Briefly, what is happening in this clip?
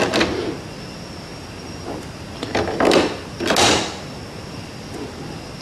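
Hard plastic clicking and clattering as an inkjet print head is set back into the carriage of a Canon PIXUS iX6830 printer and locked in. The clicks come in a few separate clusters.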